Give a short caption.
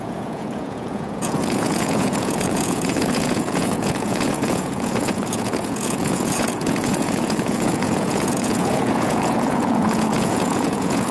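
Wind rushing over the microphone of a bicycle-mounted camera, mixed with road noise while riding.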